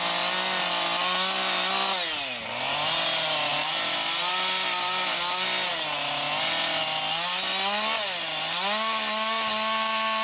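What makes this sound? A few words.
chainsaw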